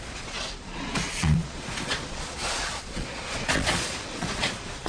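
Unboxing handling sounds: a single sharp knock about one and a half seconds in, as of a small plastic unit set down on a wooden table. A few lighter clicks and rustles of the box and packaging follow.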